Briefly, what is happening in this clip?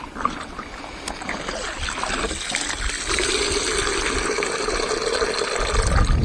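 Water pouring and trickling out of a cut plastic-bottle live-bait container as it is lifted from an ice-fishing hole.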